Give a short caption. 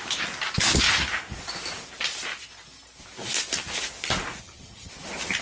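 Knocks and rustles from a paper target being handled and moved.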